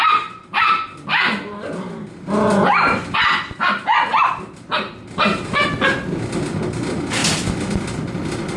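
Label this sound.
puppy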